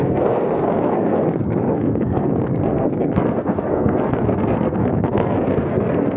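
Wind buffeting an outdoor camera microphone: a steady rushing noise.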